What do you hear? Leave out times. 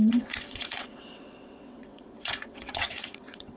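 Scattered small clicks and scratchy rustles of pens and paper being handled on a desk.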